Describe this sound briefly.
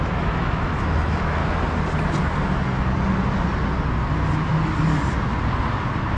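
Steady city street traffic noise: cars running along the road beside the sidewalk, a continuous low rumble and hiss.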